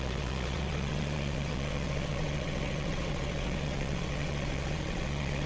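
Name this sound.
tractor engine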